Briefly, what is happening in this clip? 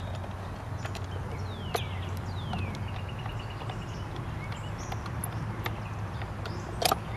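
Birds calling outdoors, with repeated fast trills and short falling chirps, over a steady low rumble. A few sharp clicks.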